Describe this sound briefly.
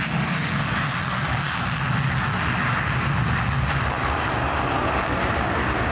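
A formation of F-16 Fighting Falcon jets taking off together with afterburners lit: a steady, loud jet-engine roar.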